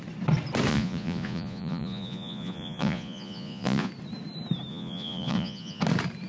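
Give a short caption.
Aerial firework shells bursting: about fifteen sharp booms at irregular intervals, some in quick pairs. Between the booms, high whistles fall slowly in pitch.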